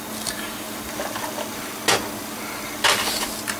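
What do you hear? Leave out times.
Paper and craft tools handled on a work table: light rustling.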